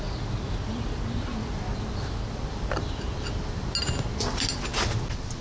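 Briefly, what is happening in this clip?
A motorcycle's stock mirror being unscrewed by hand from its threaded handlebar mount and lifted off.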